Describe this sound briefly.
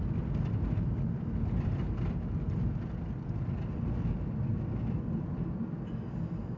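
Steady road and tyre noise heard inside the cabin of a 2014 Toyota Prius V driving at about 20 to 30 mph.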